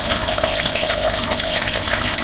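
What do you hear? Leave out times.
Aquarium water trickling and bubbling steadily, with many small crackles of splashing over a low hum.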